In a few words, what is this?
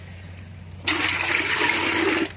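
pouring water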